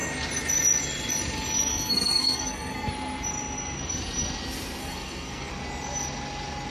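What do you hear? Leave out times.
Diesel single-decker buses running at a kerbside stop, one pulling away, with a steady low engine rumble. Thin high-pitched squealing tones ride over it.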